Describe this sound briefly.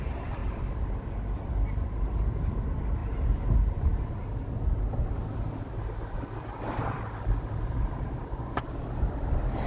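Car in motion heard from inside the cabin: a steady low rumble of engine and tyre road noise.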